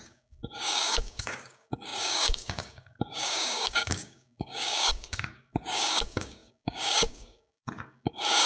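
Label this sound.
kinetic sand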